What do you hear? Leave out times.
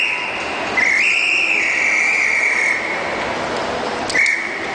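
Samba whistle (apito) blown in high blasts over a samba drum group.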